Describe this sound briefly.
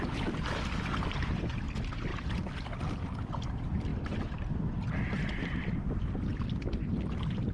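Wind buffeting the microphone over open sea, a steady low rumble, with scattered small clicks and knocks of fishing tackle being handled on a kayak.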